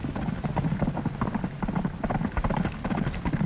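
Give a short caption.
A horse's hoofbeats on a dirt road.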